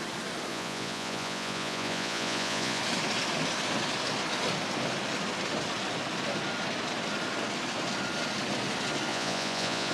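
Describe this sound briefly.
Wheel loader tipping a bucket of aggregate into a steel dump-truck body: a dense rattling hiss of pouring stone over heavy machinery running.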